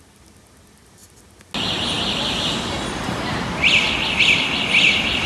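A quiet start, then outdoor street ambience cuts in suddenly: a steady background rumble with high-pitched chirping over it. The chirping is a steady high drone at first, then short up-and-down calls repeating about twice a second.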